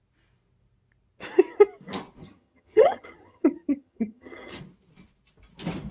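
Siberian husky vocalizing in play: a string of short grumbling yips and woos, one rising sharply in pitch about two and a half seconds in, mixed with rustling of the blankets she is rolling in.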